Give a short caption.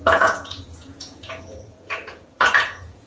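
Cooking oil heating in a nonstick frying pan on a gas stove, giving scattered short crackles and pops, about ten of them at irregular intervals, as it comes up to frying temperature.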